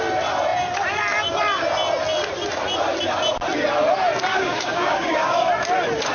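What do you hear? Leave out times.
A large crowd of men shouting and jeering all at once, many voices overlapping without a break.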